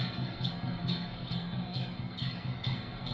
In the square of the temple, True and false firecrackers sound